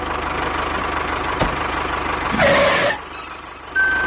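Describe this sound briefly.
Engine sound of a miniature model tractor running steadily.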